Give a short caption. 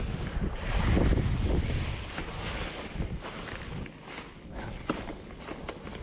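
Mountain bike riding over a rocky, leaf-strewn trail: tyres and bike clattering over rock and dry leaves, with wind rumbling on the microphone.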